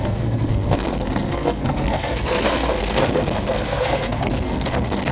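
Off-road rally car driven hard over a rough dirt track, heard from inside the cabin: engine running under load, mixed with the dense rattling and jolting of the body and tyres over the bumpy ground.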